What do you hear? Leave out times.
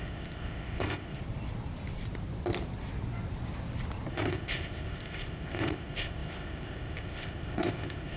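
Small metal alligator clips clinking as they are pulled off a netting mask one at a time and dropped onto a pile of clips on the table.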